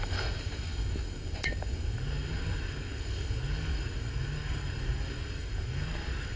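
Wind buffeting an outdoor camera microphone as a low, steady rumble with slow swells. A single sharp click comes about one and a half seconds in.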